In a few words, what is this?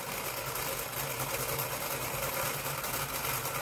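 sewing machine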